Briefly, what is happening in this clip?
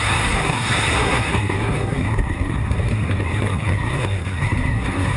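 Steady, loud rush of freefall wind buffeting the camera's microphone as a skydiver falls at speed.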